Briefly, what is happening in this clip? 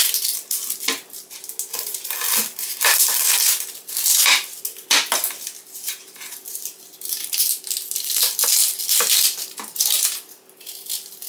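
Kitchen knife cutting onions on a wooden cutting board: irregular knocks of the blade hitting the board.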